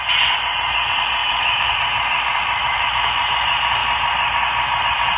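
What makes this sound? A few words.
model train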